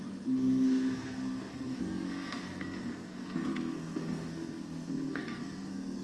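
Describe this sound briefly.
Movie soundtrack played back from a TV.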